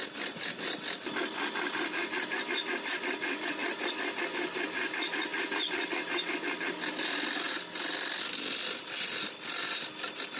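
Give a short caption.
Turning tool cutting into a large segmented wood blank spinning on a wood lathe: a loud scraping hiss that pulses rapidly and evenly.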